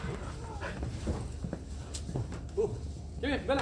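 Dogs playing in the snow with a person: soft scuffling and light knocks, then two short high cries close together near the end.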